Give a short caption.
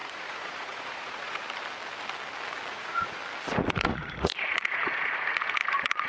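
Water running along an open split-bamboo (guadua) channel, a steady rushing splash.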